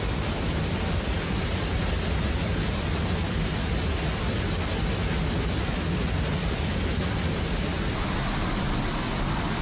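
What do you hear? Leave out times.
A two-tier waterfall heard up close: a loud, steady rush of falling water.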